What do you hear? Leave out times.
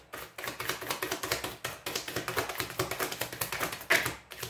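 A deck of tarot cards being shuffled by hand.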